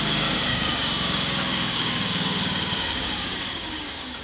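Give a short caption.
Riding lawn mower engine running.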